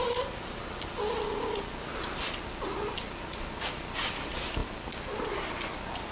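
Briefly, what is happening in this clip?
Grey Scottish Fold cat giving a string of short, low yowls, some rising and falling in pitch: the calling of cats in mating season. Sharp clicks sound now and then.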